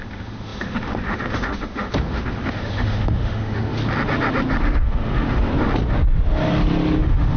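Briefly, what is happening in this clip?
Steady cabin hum of a 2014 Toyota RAV4 idling, heard from inside the car.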